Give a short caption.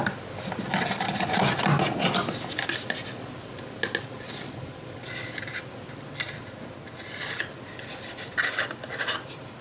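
Paper cards and white cardboard inserts from a phone box being handled: rubbing and sliding against each other, with sharp taps and knocks.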